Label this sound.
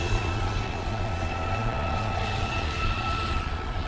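engine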